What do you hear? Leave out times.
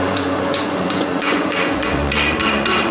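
Hand hammer striking a red-hot hoe blade on a steel anvil, forging the blade's curve against a shaping block.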